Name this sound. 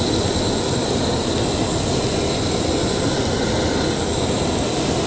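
kitchen torch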